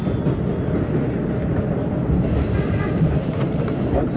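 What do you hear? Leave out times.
MBTA Red Line subway train running through a tunnel, heard from inside the car: a steady low rumble of wheels on rail.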